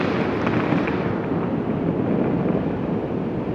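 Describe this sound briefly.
River water rushing over a weir: a steady, wide hiss at an even level.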